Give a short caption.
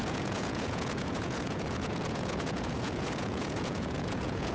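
Hurricane-simulator chamber blowing wind at Category 5 strength, about 150 to 159 mph: a steady, dense rush of air with heavy wind buffeting on the microphone.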